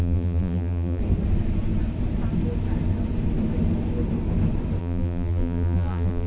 Ji'an Township, Hualien County - Accident
This paragraph recording process, Train butt process occurs, Train Parking, Binaural recordings, Zoom H4n+ Soundman OKM II